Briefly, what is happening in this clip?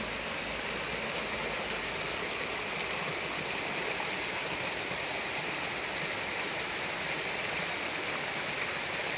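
Small mountain waterfall splashing down a rocky cascade.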